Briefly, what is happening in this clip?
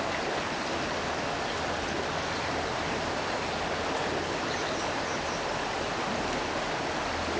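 Steady rush of flowing river water.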